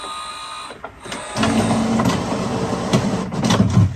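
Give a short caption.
Canon Pixma TS9521C inkjet printer running its first warm-up after being switched on: a few light clicks.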